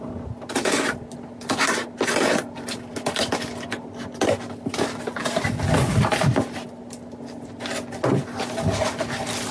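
Cardboard shipping box being cut open with scissors and unpacked: irregular scraping, tearing and rustling of tape, cardboard flaps and packing paper, with a few sharp knocks, the loudest about seven and a half seconds in.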